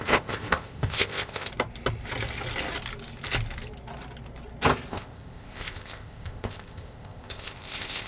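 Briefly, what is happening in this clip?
A trading-card hobby box being opened and a foil card pack torn open by hand: crinkling, tearing and scattered sharp clicks and taps of cardboard and wrapper.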